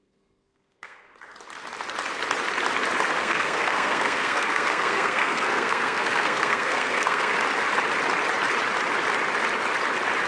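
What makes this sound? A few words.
applause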